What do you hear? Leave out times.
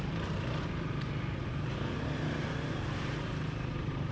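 Dirt bike engine heard from on board the bike, running continuously as it rides along, the revs rising and falling.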